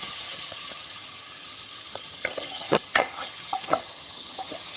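Soft steady sizzling hiss from a non-stick kadai of cooked chhena (sandesh mixture) just taken off the heat. A few sharp scrapes and knocks come about two and a half to three and a half seconds in, as the mixture is tipped and pushed out of the pan onto a glass plate.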